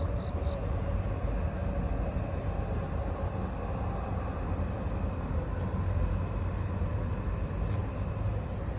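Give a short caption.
Steady low rumble of a moving vehicle.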